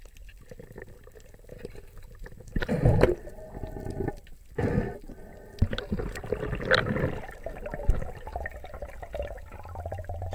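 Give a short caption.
Water sloshing and bubbling against an underwater camera as a diver swims, muffled and uneven.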